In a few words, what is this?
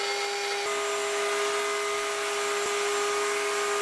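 router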